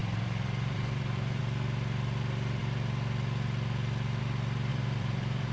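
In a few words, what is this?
lawn tractor engine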